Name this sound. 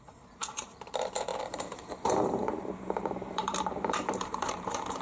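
screwdriver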